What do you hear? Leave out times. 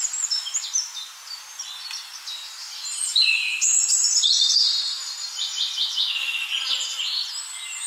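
Songbirds chirping and trilling in quick high phrases.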